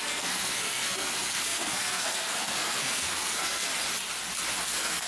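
Steady rush and splashing of water in a swimming pool, with a wall water feature pouring into it while a child swims.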